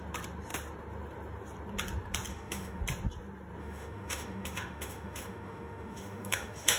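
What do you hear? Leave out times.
A tarot deck being shuffled and handled by hand: irregular crisp clicks and snaps of the cards.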